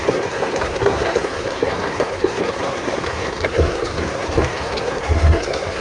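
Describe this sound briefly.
Steady rushing background noise, like running water.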